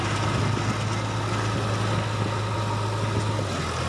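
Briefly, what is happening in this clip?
JCB 3DX backhoe loader's diesel engine working under load as the front bucket pushes stone and soil; the engine note drops and picks up again a few times.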